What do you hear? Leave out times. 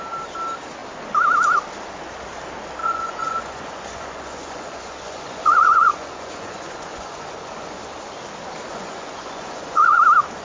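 Hunting dog's beeper collar in point mode.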